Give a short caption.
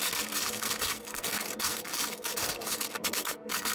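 Hand work driving small countersunk screws through a plexiglass pinball playfield window.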